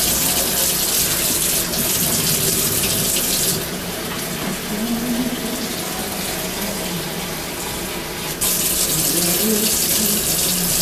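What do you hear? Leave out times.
Kitchen faucet running into a stainless steel sink, the water pouring over a head of hair as it is rinsed.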